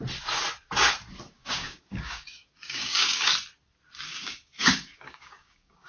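Steel bricklayer's trowel scraping and spreading mortar on brick, in a series of short rasping strokes, with a sharp knock about five seconds in as a brick is tapped into place.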